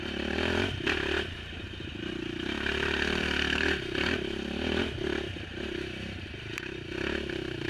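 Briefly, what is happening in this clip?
Dirt bike engine heard from on board, revving up and easing off again and again as it is ridden hard over rough ground.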